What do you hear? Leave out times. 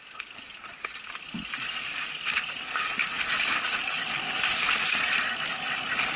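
Mountain bike rattling and clattering over a rough dirt trail, with tyre noise and a run of small knocks from the bike.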